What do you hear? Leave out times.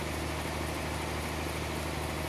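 Large sawmill band saw running steadily with a deep, constant machine hum.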